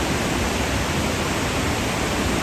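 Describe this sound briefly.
A river in flood rushing and churning through rapids, a steady, unbroken rush of water.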